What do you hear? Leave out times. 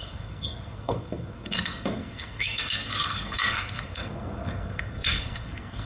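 A screwdriver prying and scraping at the pressed-steel body of a Mini Tonka toy garbage truck while the parts are worked apart, giving irregular metal clicks, scrapes and clinks with quiet gaps between.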